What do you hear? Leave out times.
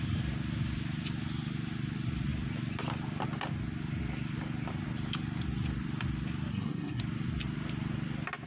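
A steady low mechanical hum runs throughout, with chewing and a few sharp clicks of a spoon and chopsticks against the dishes.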